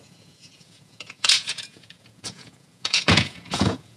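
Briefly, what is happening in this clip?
Small plastic remote control being handled and its case pressed back together: scattered sharp plastic clicks and snaps.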